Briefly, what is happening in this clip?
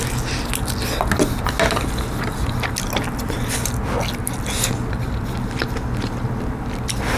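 Close-miked eating of spicy pork bone stew with instant ramyun noodles: wet chewing and small mouth clicks.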